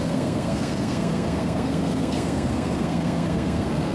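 Railway station background noise: a steady low drone with a faint hum underneath, unchanging throughout.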